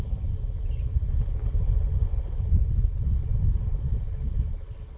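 Low, uneven rumbling noise of wind buffeting the microphone outdoors, with nothing else standing out above it.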